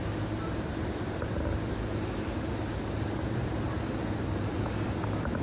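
A flock of migrating geese flying overhead, giving a few short, scattered honks over a steady background rumble.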